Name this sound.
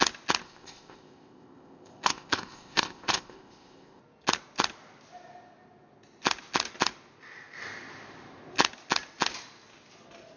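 airsoft gun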